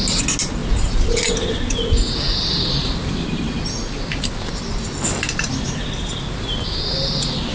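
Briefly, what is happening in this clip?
Light metallic clicks and clinks of a screwdriver and small metal parts as an old hair drier's electric motor is taken apart by hand, scattered and irregular.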